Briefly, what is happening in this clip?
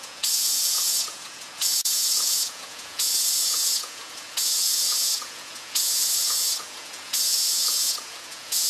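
Eyedrop filling and capping machine running through its cycle.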